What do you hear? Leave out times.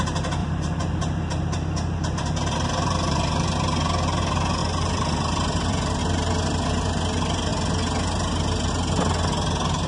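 An engine running steadily with a constant low hum under a broad hiss.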